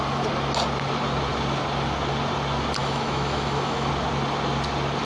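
Boat engine running steadily: a constant low drone under a wash of noise, with two small clicks about a half and three seconds in. It cuts off suddenly near the end.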